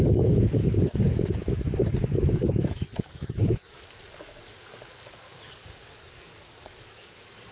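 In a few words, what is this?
wind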